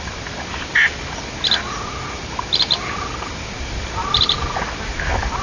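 Short high duck calls, four or so spaced about a second apart, the first, about half a second in, the loudest.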